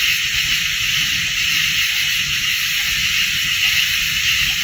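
Steady high hiss of a night insect chorus over a low rumble of wind.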